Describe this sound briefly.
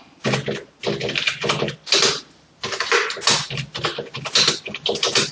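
Typing on a computer keyboard.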